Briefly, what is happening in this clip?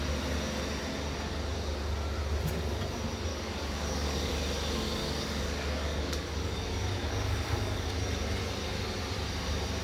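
A steady low mechanical hum that does not change for the whole time, with a few faint knocks.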